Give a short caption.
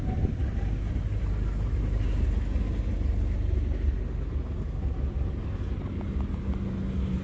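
City street traffic of cars and motorcycles passing, a continuous engine rumble.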